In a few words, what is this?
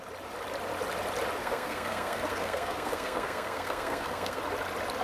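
stream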